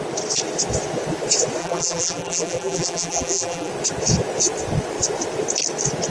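Soft, irregular scratchy rustling of a cut paper spiral being twisted up around tweezers by hand.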